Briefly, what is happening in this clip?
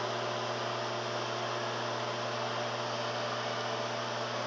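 LG microwave oven running while heating a frozen meal: a low, steady electrical hum from the magnetron's transformer with the even whir of the cooling fan over it.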